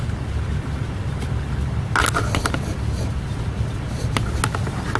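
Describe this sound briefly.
Handling noise: scattered small clicks and knocks.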